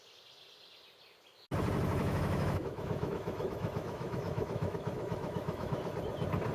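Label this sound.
boat engine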